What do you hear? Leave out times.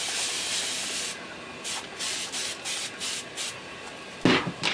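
Spray bottle misting water onto curly hair.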